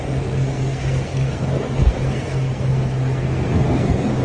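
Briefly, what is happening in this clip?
Sea waves washing against a rocky shore, with wind buffeting the microphone and a steady low hum underneath.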